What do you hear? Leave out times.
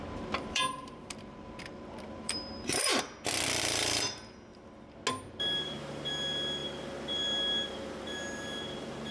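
Scattered metal clicks and a loud clack from work among the circular saw blades of a HewSaw R200 saw machine.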